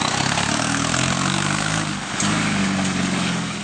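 The 1.9-litre turbodiesel four-cylinder of a VW New Beetle labouring under load as it pulls away with a heavy gooseneck flatbed trailer. The engine note rises, dips briefly about halfway through, then rises again.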